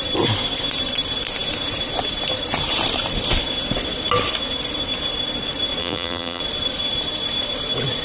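Scattered sharp clicks and crackles for the first few seconds, the loudest about four seconds in, over a steady high-pitched drone of insects.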